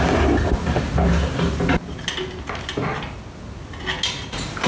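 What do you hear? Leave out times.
Hands handling small plastic and metal parts of a panel board.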